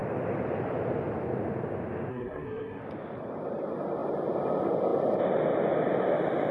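Jet engine noise from twin-engine airliners: a steady rush from a jet climbing away after takeoff, then, after a cut, a Boeing 767 on final approach whose engine rumble grows louder over the last few seconds.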